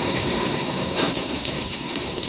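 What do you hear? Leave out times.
Thick ribeye steak sizzling under the glowing top burner of an Otto Wilde overfired grill, searing its crust, with scattered crackles of spitting fat.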